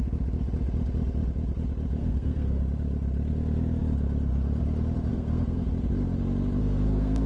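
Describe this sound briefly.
Sport motorcycle engine running at low revs.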